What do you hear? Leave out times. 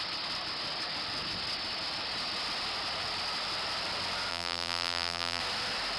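Engine of a First World War army lorry running as the lorry drives slowly, with people's voices around it.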